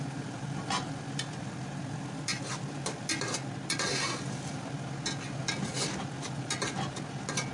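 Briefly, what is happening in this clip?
Metal spatula stirring peas and tomatoes in a metal pot, clinking and scraping against the pot many times over the steady sizzle of the mixture cooking in oil and water.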